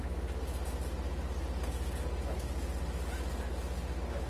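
Steady low hum with a fast, even pulse, heard from inside a Taiwan Railway EMU700 electric train car standing at a station: the train's onboard equipment running while it is stopped.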